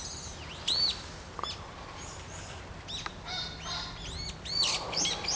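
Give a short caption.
Brown-eared bulbul calling.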